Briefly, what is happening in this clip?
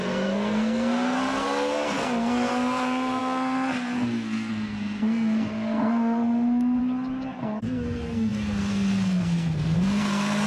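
Rally cars, among them a BMW E30 and a Volkswagen Golf Mk3, driving hard past one after another, engines revving high. The pitch drops several times as they brake for corners and climbs again as they accelerate through the gears.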